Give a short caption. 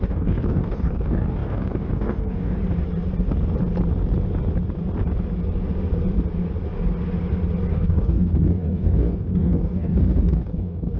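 Steady wind rumble on the microphone of a camera carried on a bicycle at racing speed, low and unbroken.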